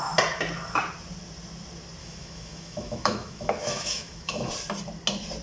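A wooden spoon stirring and scraping inside a metal cooking pot, with a few sharp knocks against the pot early on and a run of short scraping strokes through the second half. A steady low hum runs underneath.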